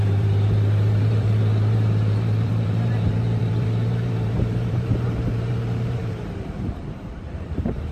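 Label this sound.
car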